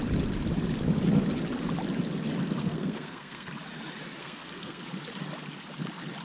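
Wind buffeting the microphone over the wash of shallow surf. The heavy low rumble drops away about three and a half seconds in, leaving a quieter, even hiss of wind and water.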